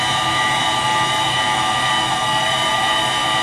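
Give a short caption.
Celestron CGX equatorial mount's motors whining steadily at full slew speed.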